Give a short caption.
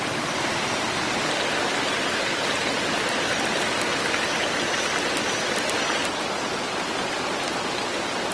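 Steady rushing of a rocky stream.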